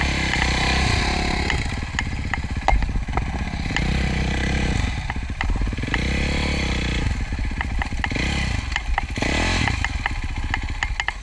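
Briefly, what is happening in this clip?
KTM dirt bike engine running under throttle.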